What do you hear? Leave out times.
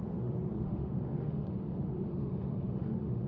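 Car cabin noise while driving at road speed: a steady low engine drone over tyre and road hiss.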